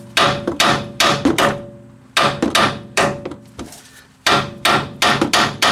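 Hammer blows on the steel steering knuckle arm of a 2002 Mitsubishi Lancer, knocking the outer tie rod end's tapered stud loose from the knuckle. The blows come in three quick runs of sharp metal strikes, about three a second, with short pauses between the runs, and each strike leaves a brief metallic ring.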